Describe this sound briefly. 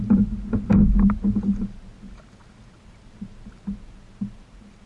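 Knocks and rattles on a fishing kayak's hull and gear while a fish is reeled in.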